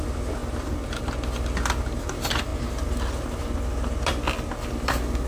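Light plastic clicks and taps, a few scattered sharp ones, as the chassis of a plastic Superbird scale-model kit is pressed and seated into its upturned body for a test fit.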